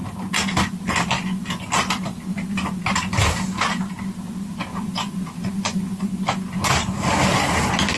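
Clicking and knocking of a plastic brick-built toy train coach being set onto plastic track and coupled, with two louder knocks about three and six and a half seconds in. Near the end a soft rushing noise as the coach is pushed along the track.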